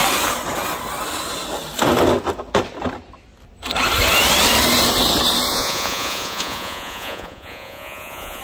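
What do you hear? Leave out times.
RGT EX86190 LC76 1/10-scale RC crawler driving over gravel: its 550 electric motor and two-speed gearbox whine, rising and falling with the throttle, over the crunch of its tyres on the stones.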